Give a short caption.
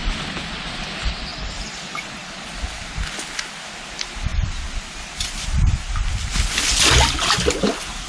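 Wind rumbling on the microphone in uneven gusts.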